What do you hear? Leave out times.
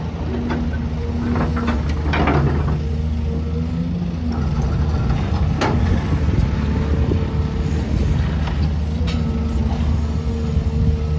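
XCMG XE265CT excavator's diesel engine running steadily under load, its tone stepping up and down as the hydraulics work. There are a couple of short rushing noises and a few sharp clanks.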